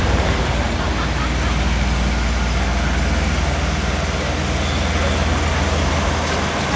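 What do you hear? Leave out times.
Steady low rumble of city street traffic, with passers-by talking faintly.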